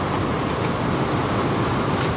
Rather difficult weather conditions and hard to approach damsels but above all a very good time to observe these peaceful storks in their nests on the remains of the Chateau de la Rivière.
Mono.
An old AKG C568EB.
TAscam DR100MK3.
Normandie, France métropolitaine, France